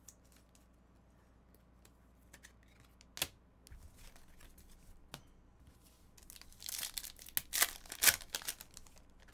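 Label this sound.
card pack wrapper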